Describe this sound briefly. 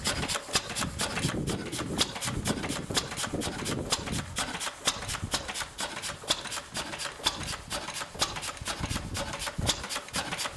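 Small Lister stationary engine running steadily: a rapid, even mechanical clatter with louder beats standing out at a regular pace.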